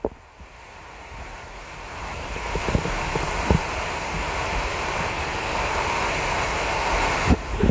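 A steady rushing noise that swells over several seconds and then cuts off suddenly, with a few footsteps on the trail.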